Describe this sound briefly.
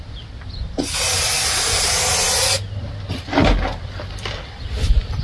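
Aerosol spray-paint can hissing in two long bursts, starting and stopping sharply, with a few knocks in the pause between them, as lettering is sprayed onto a wall.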